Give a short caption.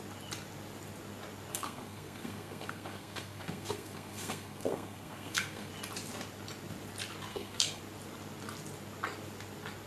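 Eating by hand: irregular sharp clicks and smacks of chewing, and fingers mixing rice against a steel plate, over a faint steady low hum.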